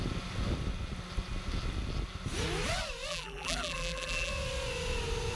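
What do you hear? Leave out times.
Brushless motors of an FPV racing quadcopter (Scorpion 2204/2300) spinning DAL T5040 V2 three-blade props, heard from the camera on board.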